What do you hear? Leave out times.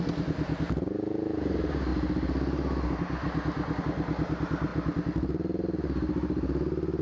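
Honda CB500X parallel-twin engine, fitted with an R9 aftermarket exhaust, pulsing evenly at low revs.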